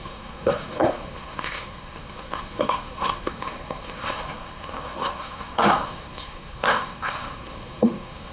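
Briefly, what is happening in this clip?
Cardboard knife box being opened and handled.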